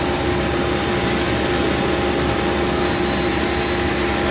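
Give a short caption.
CNC metal-spinning machine running, the spindle turning a steel workpiece on the mandrel: a steady mechanical hum with several held tones over a whirring noise.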